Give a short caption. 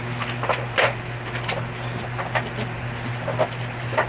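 Child's scissors snipping through coloured paper: a handful of separate, irregular snips.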